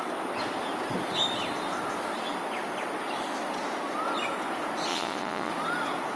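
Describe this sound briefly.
Steady outdoor din of a distant urban hum that swells slowly, with scattered short bird chirps over it.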